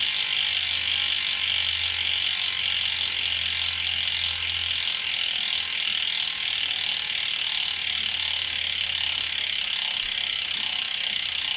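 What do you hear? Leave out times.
Vision Trimax 35 rear hub's freehub pawls ratcheting as the wheel coasts, after 7000 km of use.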